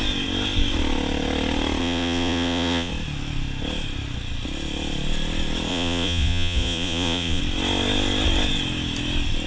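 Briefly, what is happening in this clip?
Honda CRF250F dirt bike's single-cylinder four-stroke engine under way on a trail, its pitch climbing and dropping back again and again as the throttle is worked, with an occasional knock.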